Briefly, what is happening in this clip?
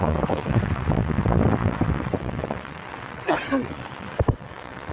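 Heavy rain pouring down as a steady hiss, with a few sharp taps and knocks scattered through.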